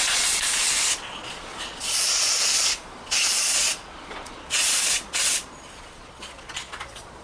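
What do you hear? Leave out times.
Aerosol spray paint can spraying red paint onto an alternator fan and pulley.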